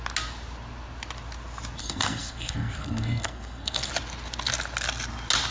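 Shiny plastic protective bags crinkling and rustling as they are handled around glass nixie tubes, with scattered small clicks and a sharp tap near the end.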